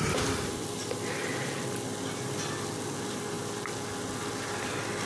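Phone camera handling noise for under a second at the start, then a faint steady hum with one small click about three and a half seconds in.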